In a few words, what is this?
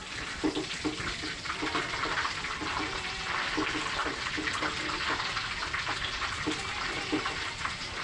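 frying food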